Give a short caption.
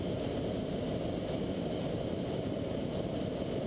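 Hot air balloon's propane burner firing in one long, loud, steady blast.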